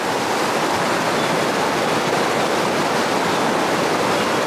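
Steady rushing of river rapids, water pouring over rocks, swelling a little in the first second.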